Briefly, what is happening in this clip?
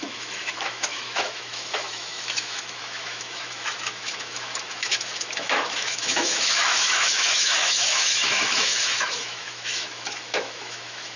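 Kitchen knife knocking and scraping on a wet plastic cutting board as red gurnard are cut into fillets, in irregular sharp knocks.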